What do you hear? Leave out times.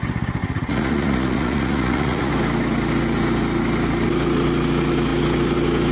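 Small gasoline engine of a Woodland Mills HM122 portable bandsaw mill running steadily.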